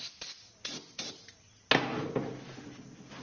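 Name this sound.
wiping cloth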